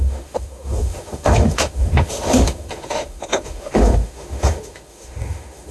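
Handling noise: a string of sharp knocks and clunks, about half a dozen, with a low rumble between them, as things are put down and the camera is reached for and handled.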